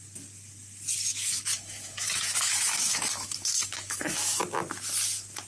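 Paper pages of an instruction booklet rustling and crinkling as they are turned by hand, starting about a second in and lasting about four seconds.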